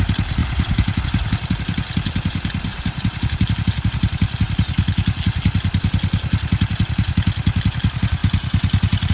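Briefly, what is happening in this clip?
Small motorcycle engine of a homemade three-wheeler idling steadily, with a quick, even beat of exhaust pulses.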